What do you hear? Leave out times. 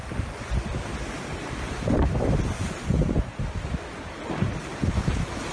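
Surf breaking and washing against the rocks of a jetty, with wind buffeting the phone's microphone.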